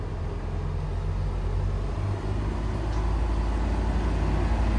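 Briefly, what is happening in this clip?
A DB class 643 Talent diesel multiple unit pulls away from the platform, its diesel engines running up to a loud, deep rumble as it accelerates past.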